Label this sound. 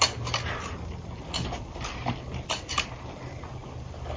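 weapon strikes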